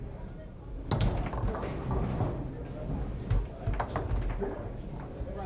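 Foosball in play: sharp plastic clacks of the ball being struck by the table's figures and the rods knocking, about half a dozen hits, the loudest a little over half a second in.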